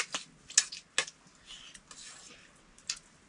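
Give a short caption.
Irregular light clicks and clinks of dishes and utensils, with short scraping sounds between them.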